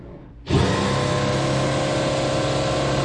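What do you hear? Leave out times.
Drill-driven RIDGID FlexShaft K9-102 drain-cleaning machine running, spinning its cable inside the drain pipe.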